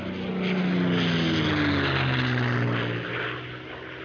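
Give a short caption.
An airplane flying past.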